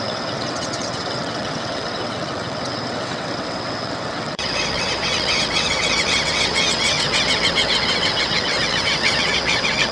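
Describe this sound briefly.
Outdoor ambience by a flooded river.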